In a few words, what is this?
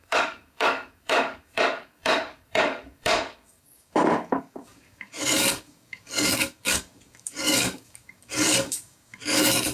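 hand tool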